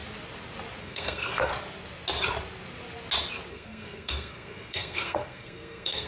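A wooden spatula and a metal spoon scraping and knocking against a metal wok as stir-fried vegetables and tofu are tossed, with a stroke about every second.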